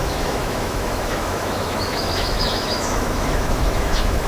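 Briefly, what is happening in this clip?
Outdoor ambience: a steady low rumble of wind on the microphone.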